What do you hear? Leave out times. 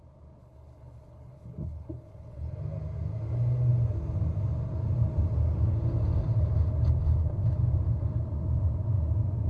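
Car driving, a low steady rumble of engine and road noise.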